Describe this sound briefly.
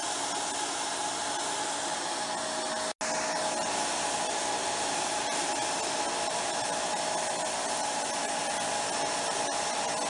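Small high-intensity gas micro burner running full, its tube glowing red-hot.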